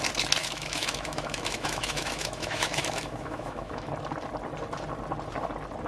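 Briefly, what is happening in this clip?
Pork sinigang broth boiling hard in a pot, a steady bubbling.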